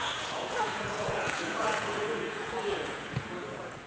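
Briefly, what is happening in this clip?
Table tennis ball clicking off bats and table in rallies, with hall reverberation, over a steady murmur of voices in the room.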